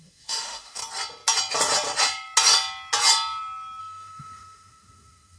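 Metal cooking utensils clanking: a cluster of sharp metal-on-metal strikes, then a ringing tone that fades away slowly.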